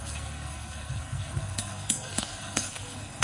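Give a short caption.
Chicken pieces and peppers frying in sauce in a miniature iron wok, sizzling steadily, while a small metal spoon stirs them with frequent clinks and scrapes against the pan.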